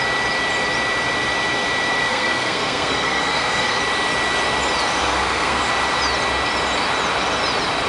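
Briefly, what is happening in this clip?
Steady outdoor background noise: a constant low rumble and hiss with a thin, unchanging high whine, and faint high chirps here and there.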